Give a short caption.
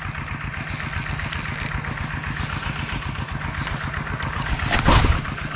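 A small engine running steadily.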